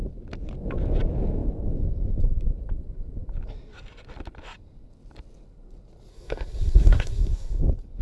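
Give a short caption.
Wind rushing over the jumper's body-worn camera microphone during a rope jump's fall and swing.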